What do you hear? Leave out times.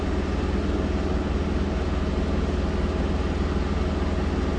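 2015 Jeep Wrangler's 3.6-litre V6 idling steadily with no power-steering squeal, the pump's fluid freshly topped off after a new steering gearbox was fitted.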